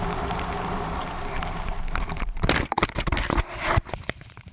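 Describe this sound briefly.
Quad bike engine running steadily.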